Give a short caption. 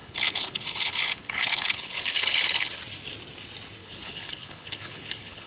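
Footsteps crunching on a gravel path.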